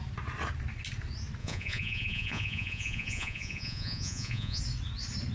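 Small birds chirping: a fast, even trill lasts about two seconds, then gives way to a run of short falling chirps. Faint clicks and smacks of people eating fried chicken by hand come in between.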